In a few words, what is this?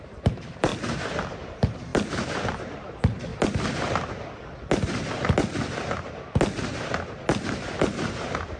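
firework battery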